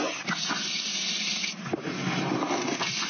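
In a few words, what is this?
window cleaning robot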